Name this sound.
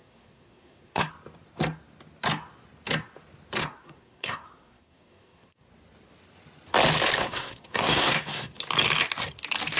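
slime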